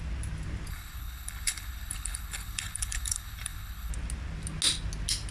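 Stainless steel link bracelet of a Swatch Irony chronograph jingling lightly as it is fitted round the wrist, then its folding clasp snapping shut with two sharp clicks about half a second apart.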